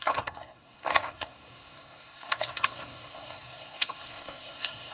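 Small pieces of jaggery being scraped with a steel spoon from a bowl into a hot non-stick pan. They rattle in as two quick tumbles, then a steady sizzle builds, with sharp clicks of the spoon against the bowl and pan.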